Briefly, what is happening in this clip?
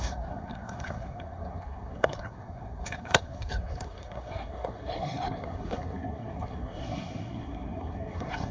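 Hands and catfish splashing and sloshing in shallow muddy water, with scattered sharp splashes.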